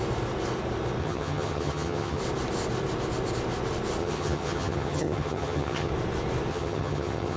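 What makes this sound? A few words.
pencil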